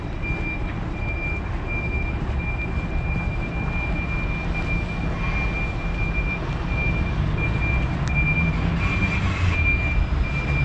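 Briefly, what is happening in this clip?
A vehicle's reversing alarm beeping steadily on one high pitch, with a truck engine running underneath.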